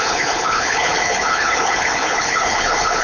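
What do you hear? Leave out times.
Craft heat gun running steadily, its fan blowing hot air onto black embossing powder to melt it over a stamped image.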